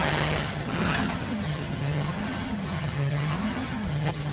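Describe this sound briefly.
Ford Focus RS rallycross car drifting.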